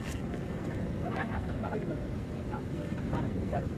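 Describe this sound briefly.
Steady wind noise on the microphone over the wash of surf, with faint voices now and then.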